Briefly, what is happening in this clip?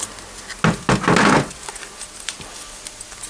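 Electrical tape being pulled off the roll and wrapped around a bare wire joint to insulate it, in several short rustling, crackling bursts.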